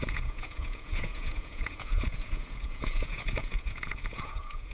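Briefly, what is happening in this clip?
A mountain bike riding down a rough gravel forest trail: tyre noise on the loose surface under a low rumble.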